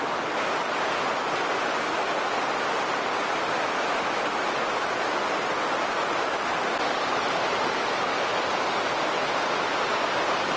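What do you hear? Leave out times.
Rocky mountain stream rushing over boulders in whitewater rapids: a steady, loud hiss of running water.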